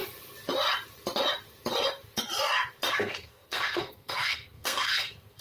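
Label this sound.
frying food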